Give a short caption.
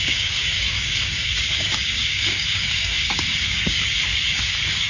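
Night insects chirring in a steady high, finely pulsing drone, with a few light clicks and taps from utensils on a plate.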